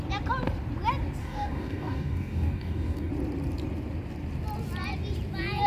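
Children's voices: short, high-pitched calls and chatter near the start and again near the end, over a steady low outdoor rumble.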